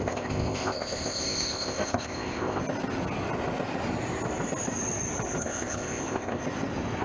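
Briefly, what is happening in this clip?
Two coupled TGV Atlantique high-speed trainsets running past close by: a loud, steady rumble of wheels on rails with a rhythmic clatter over rail joints and a thin high wheel squeal that comes and goes.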